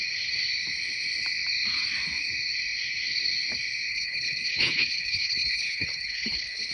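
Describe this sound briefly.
Night insect chorus of crickets and katydids: a steady, unbroken high trilling.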